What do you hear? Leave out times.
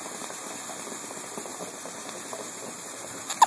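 Small hiccups.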